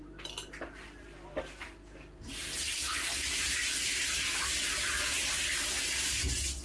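Kitchen tap running into a sink for about four and a half seconds, starting about two seconds in and stopping near the end. A few light clicks and knocks come before it, and a dull thump just before it stops.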